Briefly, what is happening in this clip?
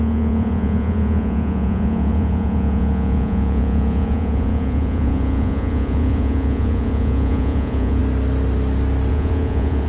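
ATV engine running steadily under throttle through mud and water, its pitch rising and falling slightly with the throttle.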